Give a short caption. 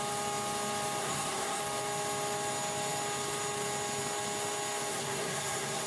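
Simoniz 1800 PSI electric pressure washer running steadily, its motor and pump giving a constant hum with several steady whining tones, over the hiss of the water jet spraying onto concrete.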